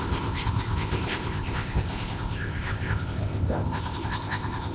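Manual toothbrush scrubbing teeth, a continuous soft scratchy rubbing, over a steady low electrical hum.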